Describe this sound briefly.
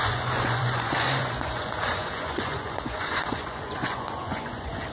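Steady outdoor background noise with faint bird chirps.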